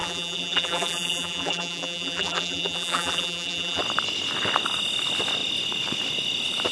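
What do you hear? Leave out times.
A steady, high-pitched chorus of night insects runs throughout, with footsteps on the forest floor sounding at irregular intervals as someone walks.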